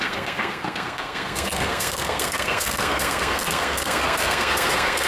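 Demolition of a large concrete and steel structure: a heavy excavator working while broken concrete and debris crash down, a dense crackling rumble that grows louder about one and a half seconds in and cuts off sharply at the end.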